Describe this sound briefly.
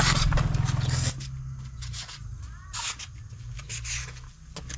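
Farmyard chickens, with a rooster crowing, heard among a string of irregular sharp knocks and scrapes.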